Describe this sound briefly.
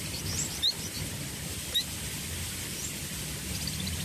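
Flamboyan songbird singing.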